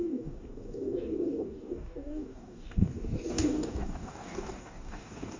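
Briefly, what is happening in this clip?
A flock of Azerbaijani flying pigeons cooing continuously.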